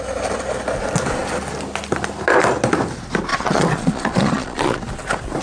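Utility knife slitting the packing tape along a cardboard box, a steady scratchy cut, followed from about two and a half seconds in by repeated loud cardboard scrapes and rustles as the box is worked open.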